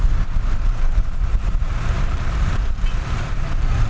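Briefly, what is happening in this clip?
Tractor diesel engine running steadily under load, pulling a mounted plough through the soil at a slow walking pace.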